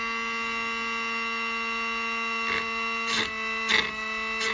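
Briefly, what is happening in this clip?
Cordless rotary tool with a thin cutoff wheel whining steadily at high speed, with a few brief ticks as the wheel touches the work.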